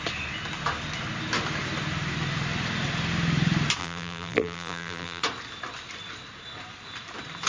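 Stone roller turning in a granite grinding stone (aattukal), grinding soaked jowar with a low rumble that grows louder and stops abruptly about halfway through. Light knocks and scrapes follow as the ground flour is scooped out by hand.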